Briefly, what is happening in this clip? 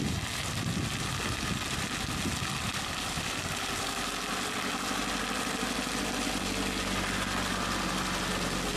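Water jets and mist nozzles of a ground-level splash fountain hissing and spattering onto paving.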